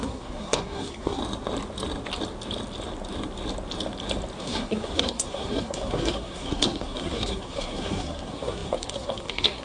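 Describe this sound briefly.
Half a pink grapefruit pressed and twisted on a plastic citrus reamer: wet crunching and squishing of the pulp against the ridges, with many small clicks, as the juice runs into the glass bowl below.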